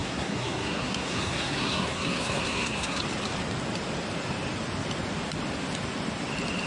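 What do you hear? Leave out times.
Steady rush of running water.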